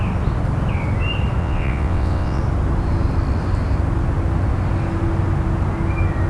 Wind sounds on pine trees canopy and trunk bending. Distant traffic and lawnmower.
Vent au sommet des pins et tronc se pliant. Bruit de trafic lointain et une tondeuse à gazon.
Rønne, Denmark, 12 May